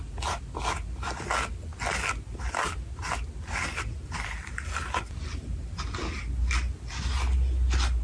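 A grooming brush drawn repeatedly through a dog's coat, short scratchy strokes about two or three a second.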